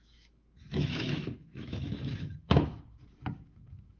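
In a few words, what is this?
cordless drill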